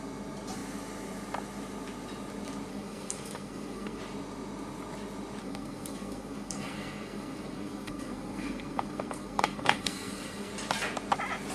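Steady machine hum with several constant tones, and a run of light clicks and rattles near the end from hands handling plastic anaesthetic tubing and the endotracheal tube at the dog's head.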